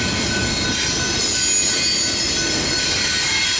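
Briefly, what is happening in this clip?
Double-stack intermodal well cars rolling past at speed: a continuous loud rumble of wheels on rail, with the wheels squealing in several steady high tones above it.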